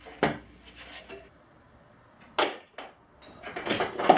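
Knocks and clatter of car body parts being handled and pried loose. There is a sharp knock about half a second in and another near the middle, then rattling and scraping near the end as a plastic bumper clip is forced, which breaks it.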